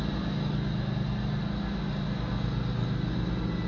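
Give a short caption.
An engine running steadily with a low, even hum, starting abruptly at a cut.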